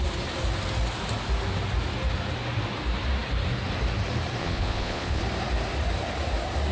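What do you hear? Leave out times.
O gauge toy trains running on T-rail layout track: a steady rumbling, rushing noise of the locomotive's motor and the wheels on metal rail.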